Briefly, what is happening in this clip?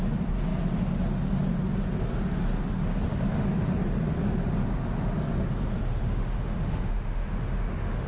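Steady in-cabin noise of a car driving at speed: a constant low engine and road rumble with wind noise.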